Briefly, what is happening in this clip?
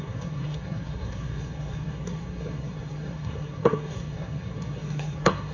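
A steady low hum with a few soft knocks and clinks as a stainless steel mixing bowl is tipped and handled over foil baking pans while thick cake batter is poured out.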